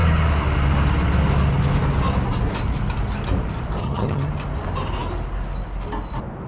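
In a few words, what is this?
pickup truck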